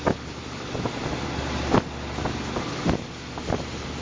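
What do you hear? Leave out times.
Passenger train running along the line, heard from inside a carriage with the window open: a steady low rumble and rushing wind, with many sharp, irregular clacks of the wheels over the rails.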